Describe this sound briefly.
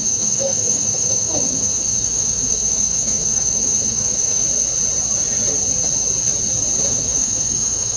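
Steady, high-pitched drone of insects.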